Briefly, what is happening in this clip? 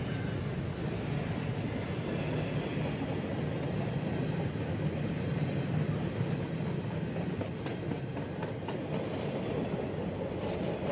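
Freight cars of a CSX freight train rolling past at close range.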